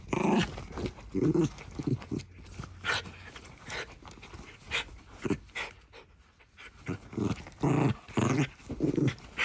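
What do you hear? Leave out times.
Shiba Inu play-growling and panting while mouthing and biting at a gloved hand, in short irregular bursts with sharp clicks.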